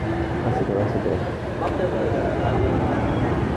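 Outdoor ambience: a steady low rumble with indistinct voices talking in the background.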